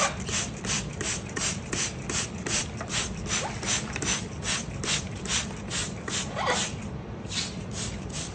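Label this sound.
spray bottle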